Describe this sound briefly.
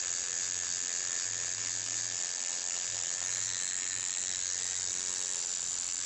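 Coil tattoo machine buzzing steadily as the needle works into the skin of a leg, with a low hum that drops in and out.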